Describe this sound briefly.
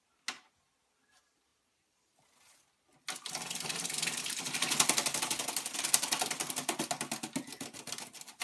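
Black-capped lory bathing in a water bowl, fluttering its wings and splashing in a fast patter.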